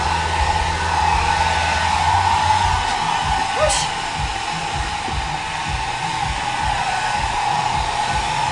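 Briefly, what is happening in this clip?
Handheld hair dryer running steadily, blowing on a dog's coat: a continuous rush of air with a steady whine through it.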